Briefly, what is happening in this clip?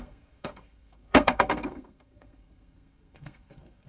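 A string of sharp knocks and cracks.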